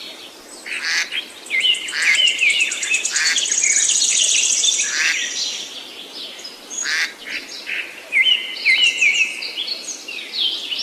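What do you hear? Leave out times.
Many songbirds chirping and trilling, a rural ambience track.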